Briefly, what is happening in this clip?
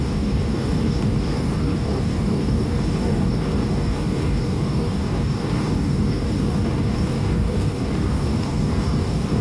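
Steady cabin noise of a Boeing 737-300 airliner descending: a loud, even roar of engines and rushing air with a constant hum running through it.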